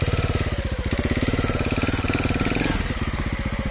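Trials motorcycle's single-cylinder engine running at low revs with a steady, even pulse as the bike creeps over the ground, briefly a little louder near three seconds in.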